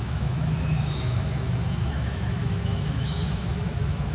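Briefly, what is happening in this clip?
Outdoor ambience.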